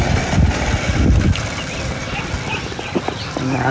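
Low, irregular rumbling bursts on the phone's microphone through the first second and a half, then faint outdoor background, with a man's voice starting near the end.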